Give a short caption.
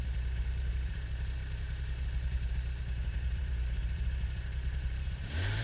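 Snowmobile engine running low and slow.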